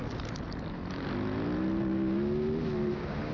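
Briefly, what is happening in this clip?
Dirt bike engine under way, revving up in pitch and dropping back again and again as the rider works the throttle, over a steady rush of wind and trail noise.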